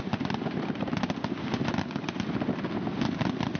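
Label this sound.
fireworks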